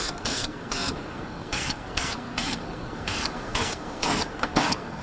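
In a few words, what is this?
spray can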